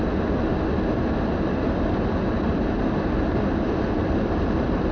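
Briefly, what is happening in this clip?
Steady road and engine noise heard inside a moving car's cabin, easing slightly as the car slows.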